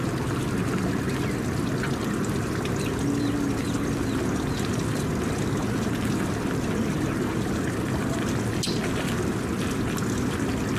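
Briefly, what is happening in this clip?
Steady rushing background noise.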